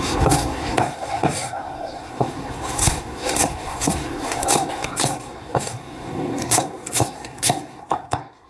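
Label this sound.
chopping knife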